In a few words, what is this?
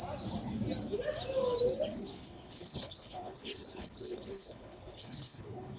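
baby bird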